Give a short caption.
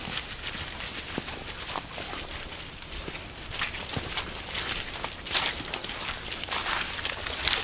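Footsteps and running dogs' paws rustling and crunching through dry fallen leaves and bracken.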